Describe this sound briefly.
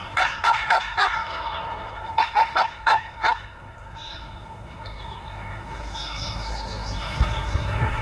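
Turkey yelping.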